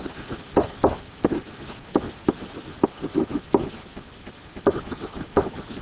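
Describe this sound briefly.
A pen tapping and scratching on a writing surface as letters are handwritten.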